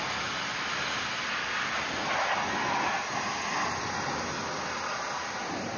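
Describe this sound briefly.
Pressure washer jet spraying water onto a car wheel and tire, rinsing off wheel-cleaner foam.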